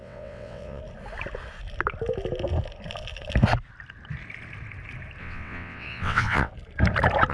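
Water around an action camera that dips in and out of the sea: a low underwater rumble with gurgling and small clicks, then a few loud splashes near the end as it breaks the surface and goes under again.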